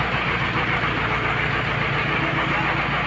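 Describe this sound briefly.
A crane's engine running steadily at constant speed with a low hum, lifting a heavy load on slings.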